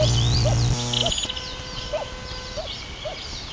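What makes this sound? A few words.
songbirds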